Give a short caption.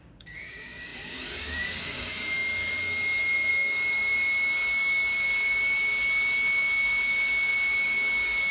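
Cordless drill with a 3/32-inch pilot bit drilling through an aluminum frame tube.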